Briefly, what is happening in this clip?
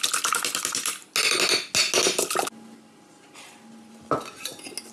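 Kitchen utensils knocking and scraping in a metal saucepan and a stainless steel bowl as choux pastry dough is beaten, with several sharp clanks over a steady hum.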